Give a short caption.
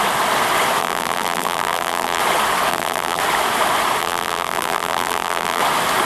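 Fast-flowing stream rushing and gurgling over rocks, a steady even rush, with a few brief ticks standing out.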